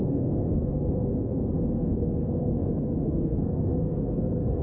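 Steady cabin noise inside an Airbus A321-231 in flight: a low, even rush from its IAE V2500 turbofan engines and airflow, with a constant hum running through it.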